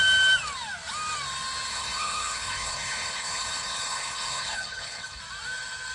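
DeWalt cordless drill boring a hole in a block of aluminum, the bit lubricated with oil. The motor whine starts high and loudest, drops lower about half a second in and holds there, wavering, as the bit cuts. It rises again near the end and stops suddenly.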